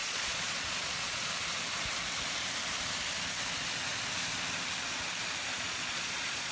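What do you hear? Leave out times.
Steady rushing of water from a creek and its small waterfall.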